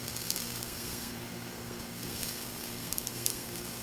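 Hot dog sizzling as electric current from a welder passes through it between two filler-rod electrodes: a steady hiss with a few sharp crackles, over a low steady hum.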